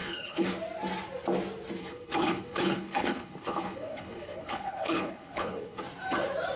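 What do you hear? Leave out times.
A spatula scraping and knocking against a non-stick frying pan while stirring sugar that is melting into caramel, gritty with the undissolved sugar crystals.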